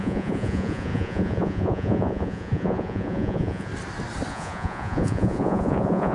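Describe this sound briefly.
Gloved hand digging and scraping loose soil in a small hole, with wind rumbling on the microphone.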